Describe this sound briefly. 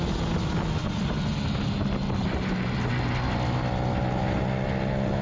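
Onboard sound of a racing pit bike's single-cylinder four-stroke engine at high revs, with wind rushing over the microphone.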